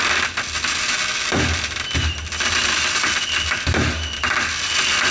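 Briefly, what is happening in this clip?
Fireworks display: aerial shells bursting with repeated sharp bangs over dense crackling from crackling stars.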